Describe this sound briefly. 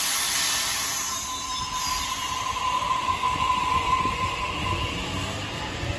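Sydney Trains Waratah double-deck electric train running through the station, its wheels on the rails giving a rising hiss and rumble.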